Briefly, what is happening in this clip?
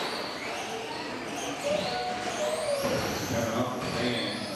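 Several electric RC short-course trucks running in a large hall, their motors whining and rising and falling in pitch as they accelerate and brake.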